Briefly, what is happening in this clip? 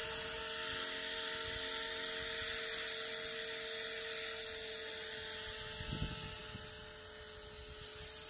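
E-flite Blade 450 3D electric RC helicopter in flight: the steady high whine of its brushless motor and rotor drive.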